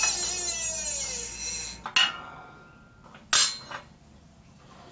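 A fading hiss and metallic ring that falls in pitch over about two seconds. Then two sharp clanks of the steel press cup and adapters being handled on a hydraulic shop press, the second louder, about three and a half seconds in. The bushing has just been pressed out of the control arm.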